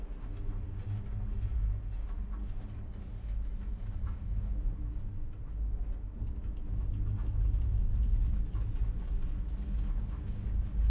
Factory Atmo
Factory Stea,punk Atmosphere
Cinematic, Travel, Buzz, Factory, Buzzing